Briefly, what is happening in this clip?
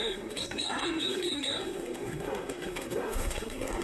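A flock of Mookee pigeons cooing together, a steady overlapping burble.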